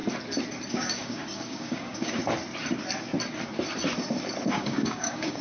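Two German Shepherd puppies play-fighting: scuffling and many short knocks of paws and bodies, mixed with the puppies' small vocal noises. The sharpest knock comes just before the end.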